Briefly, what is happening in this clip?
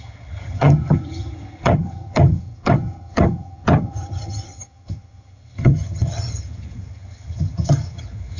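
Irregular chopping: a couple of dozen sharp blows of a blade striking wood, some in quick runs and some leaving a short ringing tone.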